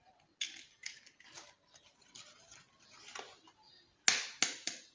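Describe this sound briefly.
Eggs being cracked open over a plastic tub: sharp taps of shell against the rim or a fork, in short groups of two or three, repeated several times with small clicks between.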